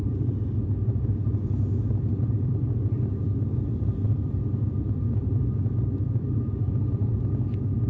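ATR 72-600 turboprop airliner heard from inside the cabin in flight: the steady low drone of its propellers and engines, with a faint thin whine above it.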